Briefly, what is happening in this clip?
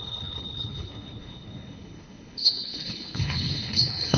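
Referee's whistle: one long, high blast that rings on in the hall as it fades.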